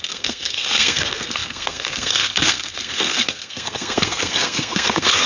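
Packing tape being sliced with scissors and a cardboard box being torn open by hand: irregular crackling, rustling and ripping of tape and cardboard.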